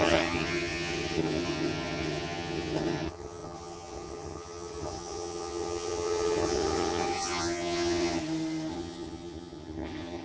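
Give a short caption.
Kawasaki ZX-6R's inline-four through an M4 Tech 1 slip-on exhaust, accelerating hard through the gears. The engine note climbs in pitch, drops at each upshift and climbs again.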